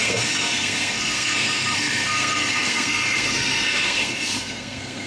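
Steady whir of cooling fans on an open PC test bench, with faint high steady tones over it; it drops in level about four and a half seconds in.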